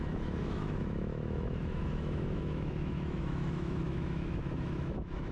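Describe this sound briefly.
Motorcycle engine running steadily at road speed, heard from the rider's seat.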